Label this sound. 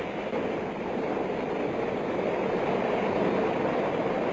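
aircraft engine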